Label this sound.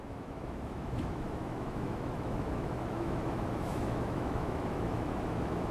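background noise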